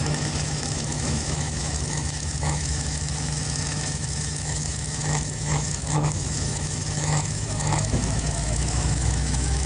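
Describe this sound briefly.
Electric arc welding: a steady low electrical hum.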